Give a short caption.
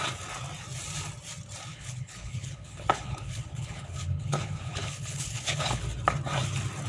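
Silicone spatula stirring and scraping a crumbly flour mixture in a metal tray, with a few sharp taps where it knocks the tray. Warm water is being worked into the tapioca flour to bring it together as a dough.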